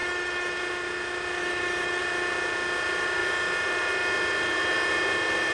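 Selco vertical baler's electric motor and hydraulic pump running steadily as the platen is raised to its fully retracted position, a constant hum with a high whine over it.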